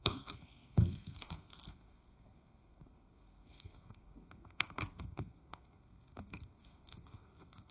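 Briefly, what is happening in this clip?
Small plastic clicks and scrapes as an Apple Magic Keyboard 2 key's plastic retainer and clips are worked into place with fingers and a small metal pick, with irregular sharp snaps as the clips are pushed down.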